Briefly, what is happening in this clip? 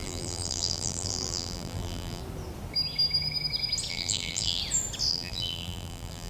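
Songbirds singing.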